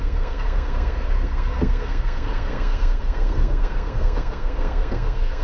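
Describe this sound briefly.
Off-road vehicle crawling over a bumpy dirt trail: a steady low rumble of engine and tyres.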